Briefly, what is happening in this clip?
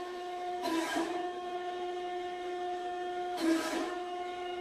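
Hydraulic press running with a steady whine as its ram crushes a shoe under rising load.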